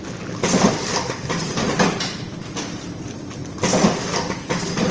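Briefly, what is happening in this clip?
Automatic bread bag clipping machine running with a steady hum.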